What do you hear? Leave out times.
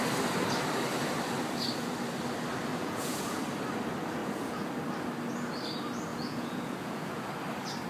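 Escalator running during a descent: a steady mechanical hum and hiss.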